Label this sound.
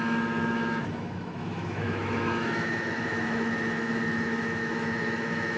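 pile driver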